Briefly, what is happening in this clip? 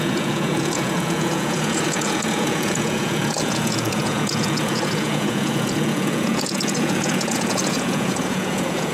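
Steady low motor drone heard underwater.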